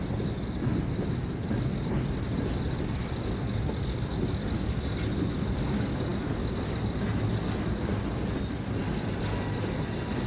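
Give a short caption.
Freight train of loaded hopper cars rolling past at close range: a steady rumble and rattle of steel wheels on rail.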